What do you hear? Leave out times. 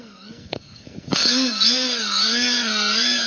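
Telink SU-29 electric RC plane's motor and propeller whining in a prop hang.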